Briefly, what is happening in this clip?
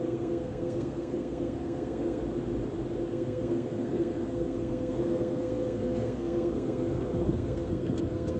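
Steady mechanical hum and rumble of car wash tunnel equipment and the car's idling engine, heard from inside the car.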